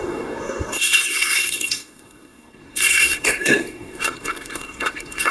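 Water running into a steel pressure cooker pot to wash split lentils (dal), in two short pours, the second splashier with clicks, followed by light drips and small knocks.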